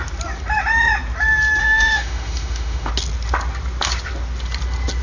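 A rooster crows once: a few short rising notes and then one long held note. Around it come sharp knocks and clatters of split firewood being picked up and handled, the loudest about four seconds in.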